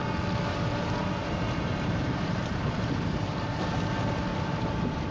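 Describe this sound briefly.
Boat engines running steadily offshore, a constant drone with a few even tones over wind noise.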